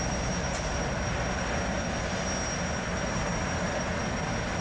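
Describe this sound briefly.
Jetfoil gas turbines running steadily: a loud, even rushing noise with a constant high-pitched whistle on top.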